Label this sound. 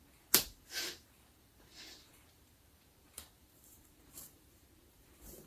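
pen on fabric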